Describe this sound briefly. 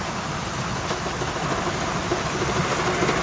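Miniature steam locomotive hauling a passenger train, growing steadily louder as it approaches and passes close by.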